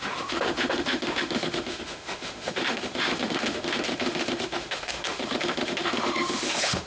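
Pink Pearl eraser rubbing back and forth on paper in quick scratchy strokes, erasing soft B pencil graphite. A short swish comes near the end, and the rubbing stops.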